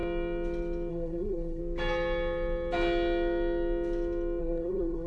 Chaumont-Gistoux, Belgique - Chaumont bells
Small recording of the Chaumont bells at five.
15 August 2016, 16:59